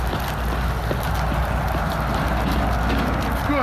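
Footsteps on asphalt as a person walks with a litter of German shepherd puppies trotting behind: light, irregular clicks and scuffs over a low steady rumble.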